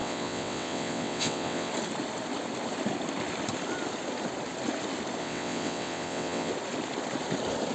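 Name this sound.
water gush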